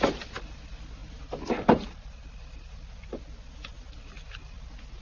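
A few sharp knocks and clatters of objects being handled on a table: one about a quarter second in, then a louder cluster near two seconds in, over a faint steady hum.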